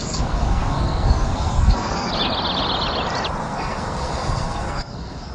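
Ducks quacking in short repeated calls over a low, steady rumble.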